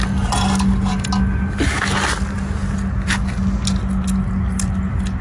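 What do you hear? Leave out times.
Light rustling and scattered small clicks from handling, over a steady low hum.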